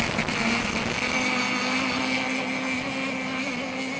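Radio-controlled racing boats running flat out across the water, a steady motor buzz that fades a little as they pull away.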